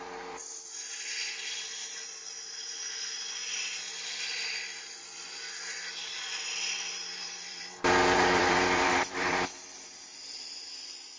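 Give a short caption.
Belt grinder running with a steady hiss and motor hum.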